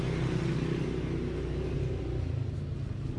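An engine running steadily with a deep, even rumble that eases off about two and a half seconds in.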